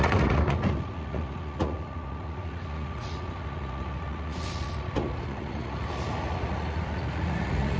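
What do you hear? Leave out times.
Heil PowerTrak rear-loader garbage truck running with a steady hydraulic whine over the diesel engine as the packer works the load.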